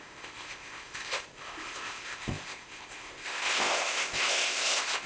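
Layers of plastic cling wrap (Saran wrap) crinkling as they are pulled off a person's waist and legs, loudest for about a second and a half near the end.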